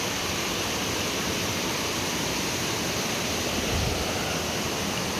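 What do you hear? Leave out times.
Small waterfall pouring over sandstone ledges into a plunge pool: a steady, unbroken rush of falling water.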